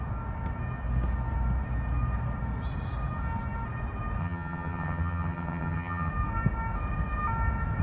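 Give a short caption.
Emergency-vehicle siren, steady tones stepping back and forth between two pitches, over a low rumble.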